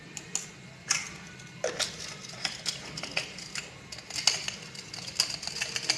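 Irregular plastic clicks and taps from a small hamster water bottle being handled: its blue sipper cap put on and the bottle turned over and shaken, the clicks coming faster in the second half.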